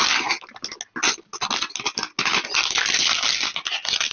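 Small plastic bags of diamond-painting drills crinkling as they are picked up and handled, in quick irregular rustles with short pauses.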